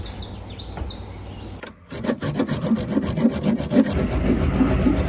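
A hand saw cutting through the rusty screws on a narrowboat's roof box, in quick rhythmic back-and-forth strokes that start about two seconds in. Small birds chirp before the sawing begins.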